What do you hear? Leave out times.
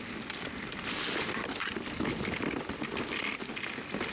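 Electric mountain bike riding down forest singletrack: tyres rolling and crackling over loamy, beech-leaf-covered dirt, with a stream of clicks and rattles from the bike.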